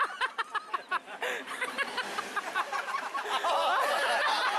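People laughing in quick short bursts, followed about three seconds in by several voices talking over one another.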